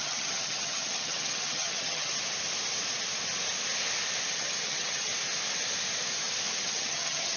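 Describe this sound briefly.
Water of a shallow stream rushing steadily down a small cascade over rocks.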